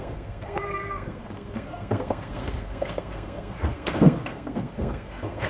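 A brief high squeak about half a second in, then scattered soft knocks and thumps, the loudest shortly before the end.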